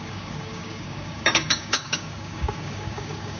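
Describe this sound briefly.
Pork and courgette mixture sizzling in an enamel frying pan over a steady low hum, with a wooden spoon tapping and scraping against the pan and crème fraîche tub.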